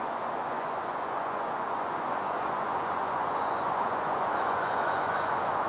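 Outdoor ambience: a steady rushing hiss with faint, short high chirps repeating every half second or so.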